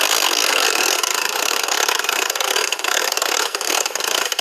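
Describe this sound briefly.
Plastic toy push lawnmower rattling and clattering as it is pushed fast over grass.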